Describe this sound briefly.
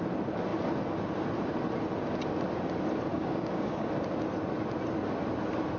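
Steady road noise inside a car cruising at highway speed: tyre and wind noise with a steady low hum.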